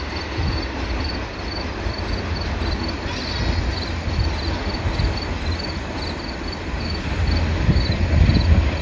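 Crickets chirping in a steady rhythm, about two to three chirps a second, over a low, uneven rumble.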